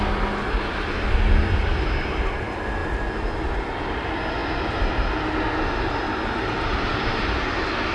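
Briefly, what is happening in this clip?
Boeing 787-9 airliner's Rolls-Royce Trent 1000 jet engines heard from the ground as it climbs away after takeoff: a steady distant rumble with gusty low bursts.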